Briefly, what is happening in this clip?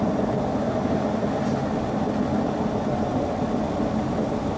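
LG VC2 front-loading washer-dryer running between the wash and the first rinse.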